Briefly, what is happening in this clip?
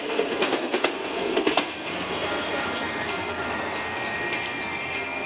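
Amtrak passenger train passing close.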